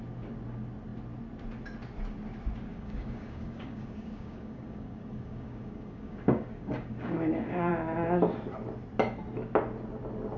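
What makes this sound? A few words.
spoon and bowl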